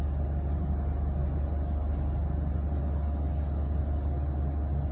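Steady low droning background noise, unchanging throughout, with no distinct events.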